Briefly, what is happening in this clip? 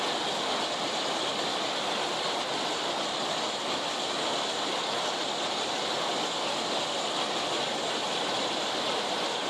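An International 990 haybine cutting hay behind a John Deere 70 tractor, heard from the operator station: the tractor's engine and the mower-conditioner's cutter and reel make a loud, steady mechanical clatter that never lets up.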